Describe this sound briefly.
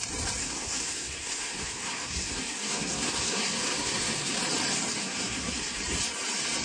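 Burning matchsticks and fireworks in a chain reaction.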